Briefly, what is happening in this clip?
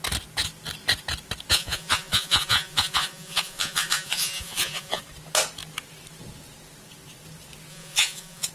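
A plastic spatula scraping and crumbling pressed eyeshadow out of its compact pan.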